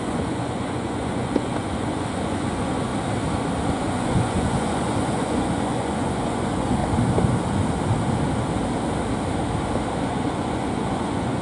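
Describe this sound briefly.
Steady noise of surf washing onto the beach and wind on the microphone, under the drone of a motorised outrigger fishing boat heading in.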